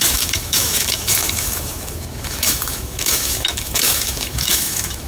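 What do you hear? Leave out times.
Dry twigs and brush snapping and crackling as someone forces a way through undergrowth.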